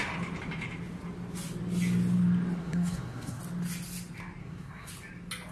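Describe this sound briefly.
Steel bi-fold gate on a sliding track being drawn across.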